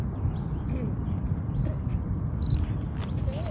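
Low steady outdoor rumble with faint distant voices and a few light clicks near the end.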